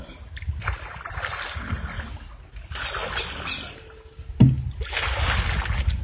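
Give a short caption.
A flat-bottomed wooden canoe being paddled.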